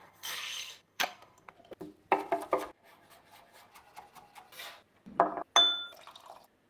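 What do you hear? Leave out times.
Kitchen food-prep sounds in quick succession: a jar of pickles being opened, a chef's knife chopping on a wooden cutting board, and clinks and knocks of stainless steel mixing bowls and utensils. The sounds come as separate short knocks and clinks, some in quick runs, with brief pauses between them.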